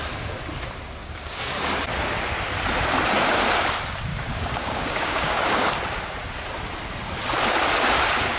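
Small waves washing up on the shore, swelling and fading about every two seconds.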